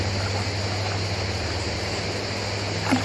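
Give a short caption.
Gold panning in a shallow river: water sloshing in a gold pan and riverbed gravel being dug with a small hand tool.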